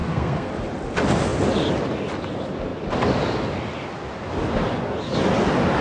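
Steady wind and ocean surf noise, a loud rushing sound with a deep low rumble, that changes abruptly about one and two and a half seconds in.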